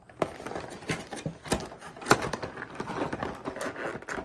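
Clear plastic blister packaging being opened and handled: irregular crackles and clicks of stiff plastic.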